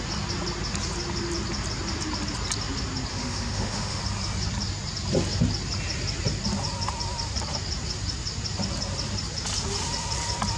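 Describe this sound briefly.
Insects trilling steadily in a high, rapidly pulsing chorus over a low rumble.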